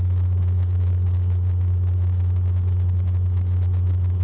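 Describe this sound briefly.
Cabin drone of a DHC-8 Q400's propeller and turboprop engine heard from a window seat right beside the engine during the climb-out after takeoff: a loud, very steady low hum with a fainter higher tone above it.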